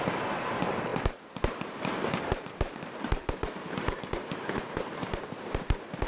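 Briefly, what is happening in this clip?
Fireworks display.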